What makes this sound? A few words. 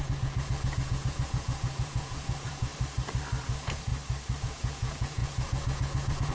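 motorcycle engine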